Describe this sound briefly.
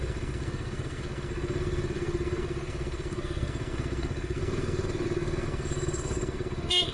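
Sport motorcycle's engine running steadily at low speed.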